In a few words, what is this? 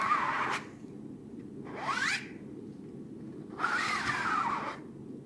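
squeegee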